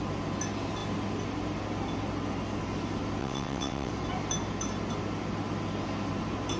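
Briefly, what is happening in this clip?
A few light glass clinks in quick pairs and small clusters, the sound of a paintbrush tapping against a small glass water bowl, over a steady room hum.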